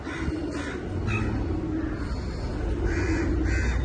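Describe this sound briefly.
Birds calling: a series of about nine short calls, some in quick pairs, over a low steady rumble.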